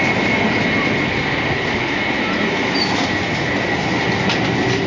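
Steady running noise of the Genbi Shinkansen, a converted E3-series shinkansen, heard from inside a car at speed: an even rushing noise with a thin, steady high whine above it.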